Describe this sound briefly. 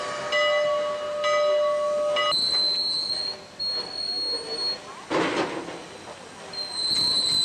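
Chicago & North Western No. 1385, a 4-6-0 steam locomotive, standing with its machinery running.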